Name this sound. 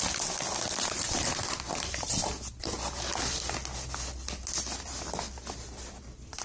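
plastic pouch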